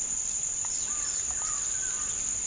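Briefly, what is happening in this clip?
Steady, high-pitched drone of an insect chorus in forest undergrowth, with a few sharp cracks of twigs and branches snapping and brushing as someone pushes through.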